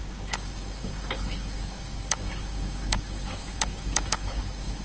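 Irregular sharp clicks of a stylus tapping on a pen tablet while handwriting, about ten of them, over a low steady hum.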